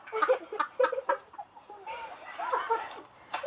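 Chickens clucking, a run of short calls with a pause about halfway and then a longer call, played through a tablet's speaker.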